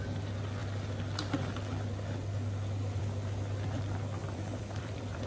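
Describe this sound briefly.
Water boiling in a covered stainless steel pot on an induction hob, with a steady low hum.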